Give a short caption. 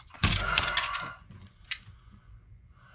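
Plastic case of a 1994 Epson Action Note 660 CX laptop base being handled and turned over.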